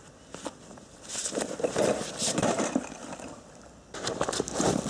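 Footsteps crunching through dry leaves and twigs on a forest floor, in two spells, with one sharp crack about two and a half seconds in.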